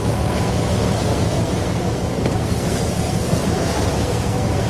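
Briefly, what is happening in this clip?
Wind rushing over the microphone above a steady low drone, the distant engines of the icebreaker CCGS Edward Cornwallis as it moves through the ice.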